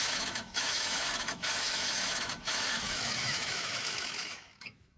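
Power ratchet running on a bolt behind the front wheel hub, in runs of about a second with three brief pauses, then dying away near the end.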